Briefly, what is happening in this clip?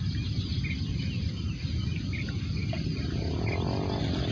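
Steady low rumbling outdoor noise, with faint short chirps higher up, starting abruptly after a moment of silence.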